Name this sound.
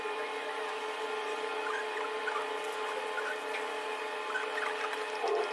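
engine parts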